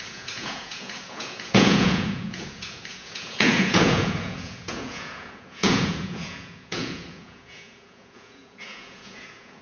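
About half a dozen heavy thuds of bodies landing on the mat in aikido throws and breakfalls, roughly one every one to two seconds, each dying away before the next.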